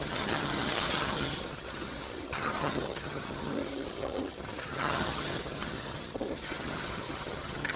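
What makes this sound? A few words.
skis on snow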